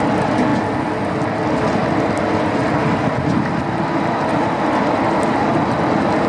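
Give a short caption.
Steady rushing noise of wind on the microphone and a boat's engine, holding an even level throughout.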